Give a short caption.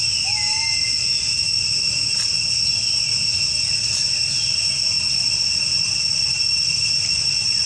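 Steady insect chorus: a continuous shrill drone at two pitches that never breaks, with a few faint short chirps scattered through and a low rumble underneath.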